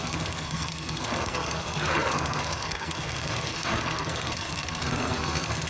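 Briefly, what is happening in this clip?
CO2 MIG welding arc crackling and buzzing steadily as a vertical-up (3G) weld is run.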